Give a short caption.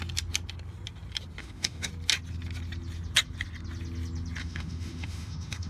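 Scattered small clicks and taps of hand work: a screwdriver turning the wire terminal screws on the back of a Ring Video Doorbell Pro, and the plastic doorbell being handled and fitted to its mounting plate, over a steady low hum.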